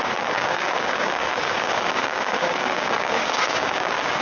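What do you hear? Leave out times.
Steady hiss of light rain falling.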